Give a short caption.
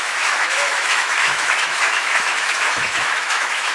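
A large audience applauding, a steady dense clapping.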